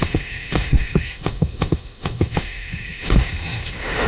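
Stylus tapping and clicking on a tablet screen while handwriting letters, a faint run of light, irregular clicks, a few louder than the rest.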